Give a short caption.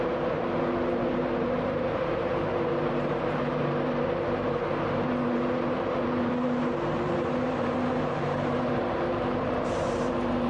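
East Coast InterCity 225 electric train moving out of the platform.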